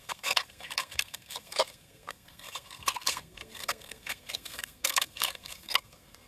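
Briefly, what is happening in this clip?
Thin plastic water bottle crackling and crinkling as it is handled, cut with scissors and tied with cord: an irregular run of sharp clicks and crackles.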